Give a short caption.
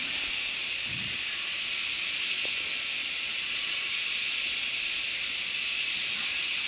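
Steady high-pitched insect chorus, a dense unbroken drone with a fainter, higher, regularly pulsing tone above it.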